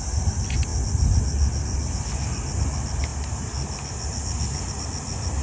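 Insects chirring on the hillside: a steady high-pitched buzz with a fast, even pulse. Beneath it is a low rumble of wind on the microphone.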